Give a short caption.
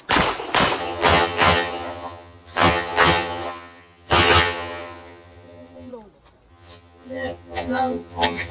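A shot timer's start beep.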